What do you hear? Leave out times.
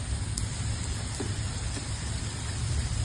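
Steady rain falling in a thunderstorm, with a continuous low rumble underneath and an occasional faint drip tick.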